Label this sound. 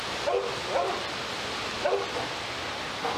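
dog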